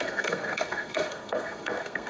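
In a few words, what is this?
spoon stirring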